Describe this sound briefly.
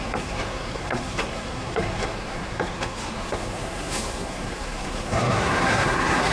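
Kitchen knife chopping sundae and pork offal on a wooden cutting board: irregular sharp knocks of the blade striking the board, over a steady hum of street traffic.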